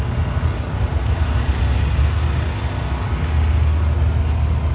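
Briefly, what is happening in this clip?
Wind buffeting the phone's microphone: a low rumble that swells and fades in gusts over steady outdoor background noise.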